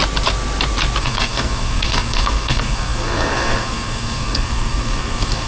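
Typing on a computer keyboard, a quick run of keystrokes entering an email address, stopping about two and a half seconds in. A faint steady hum lies underneath.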